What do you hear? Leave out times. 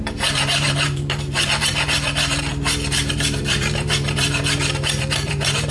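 A hand file or rasp worked back and forth in quick, even, continuous strokes, shaping a crossbow part.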